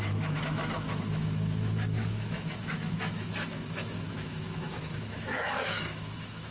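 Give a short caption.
White craft glue squeezed from a plastic squeeze bottle onto chipboard.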